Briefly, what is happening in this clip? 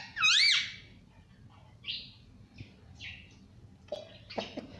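Indian ringneck parakeet calling.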